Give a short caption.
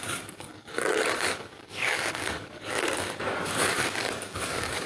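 Close-miked biting and chewing of lump charcoal: crisp, sharp crunches in clusters, with some crinkling of the plastic bag it is taken from.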